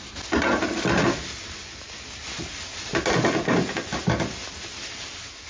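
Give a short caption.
A plastic bag crinkling and potatoes knocking as they are set down on a metal tray, in two short bursts of handling noise.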